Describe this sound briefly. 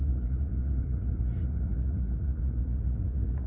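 A steady low rumble.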